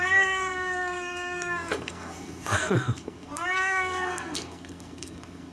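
A cat meowing: a long drawn-out meow of about two seconds, then a shorter one about a second long, with a brief loud harsh sound dropping in pitch between them and a faint short meow near the end.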